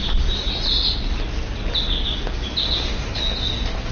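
Small birds chirping: short high calls repeating about once or twice a second, over a steady low rumble.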